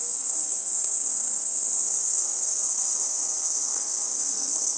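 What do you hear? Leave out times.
A chorus of cicadas singing: a steady, unbroken high-pitched drone.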